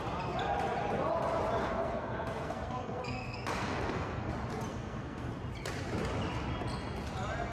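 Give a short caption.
Badminton rackets striking a shuttlecock during a doubles rally: sharp hits at irregular intervals, over voices echoing in a large sports hall.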